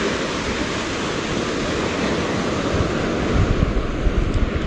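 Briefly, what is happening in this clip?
Small surf breaking and washing up a shingle beach of pebbles and gravel, a steady rushing wash.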